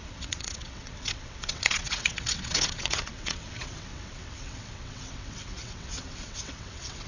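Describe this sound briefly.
A Heritage High Number baseball card pack's wrapper being torn open and crinkled by hand, in scattered sharp crackles.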